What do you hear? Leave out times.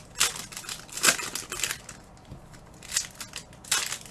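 Plastic packaging crinkling and tearing in short, irregular bursts, as wrappers are handled and torn by hand.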